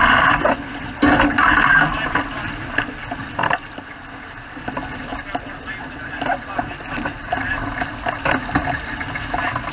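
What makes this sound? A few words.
boat hull water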